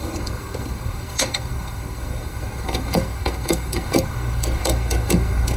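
Irregular sharp clicks and taps from a Peugeot 205 CTI throttle body as its butterfly is snapped shut by hand while the throttle stop screw is tightened with a screwdriver. The dull knock is the butterfly closing against the inside of its bore, a sign that the stop screw is not yet touching.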